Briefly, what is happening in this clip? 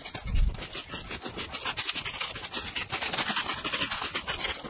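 Rake dragged through dry leaf and bark litter on the ground, a quick run of rough scraping strokes.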